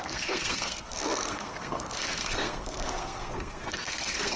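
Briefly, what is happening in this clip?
A fishing reel being wound in on a hooked fish, its gears turning with a light mechanical clicking, over water slapping against a small aluminium boat.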